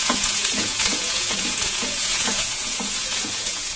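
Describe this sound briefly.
Chopped onion, green capsicum and garlic sizzling in hot oil in a pan, with a wooden spatula scraping and tapping against the pan as they are stirred.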